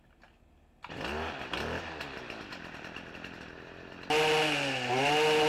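Stihl two-stroke string trimmer engine, running on gasoline and two-stroke oil, starts about half a second in and runs at a low idle, then is throttled up to a loud, steady high speed about four seconds in, its pitch dipping briefly before holding.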